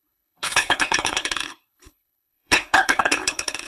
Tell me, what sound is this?
Sound effects > Objects / House appliances
tin can empty
Picking up and dropping an empty tin can on a countertop multiple times.